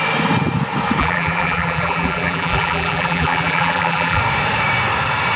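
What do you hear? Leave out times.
Lockheed Martin F-22 Raptor's twin Pratt & Whitney F119 turbofans running at low power as the jet rolls along the runway, a steady jet roar with a faint whine.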